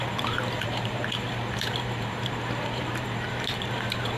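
A person chewing fried chicken with a thick flour coating, close to the microphone: sharp crunchy clicks every second or so, the loudest near the end, over a steady low hum.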